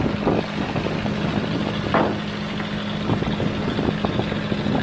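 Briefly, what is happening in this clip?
Boat engine running with a steady, unchanging low drone.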